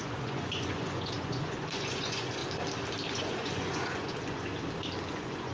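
Methi (fenugreek) pakoda fritters deep-frying in hot oil in an aluminium kadai: a steady sizzle with frequent small crackles and pops.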